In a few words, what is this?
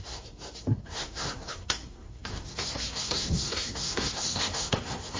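sink scrubbing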